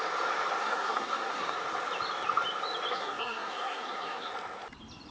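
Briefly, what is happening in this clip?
A Meridian electric multiple unit running past on the line, its steady hum with a held tone slowly fading, with birds chirping.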